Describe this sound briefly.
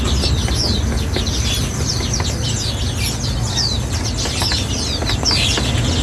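Many small songbirds packed in shipping boxes, chirping at once: a busy stream of short down-slurred chirps over a steady low rumble.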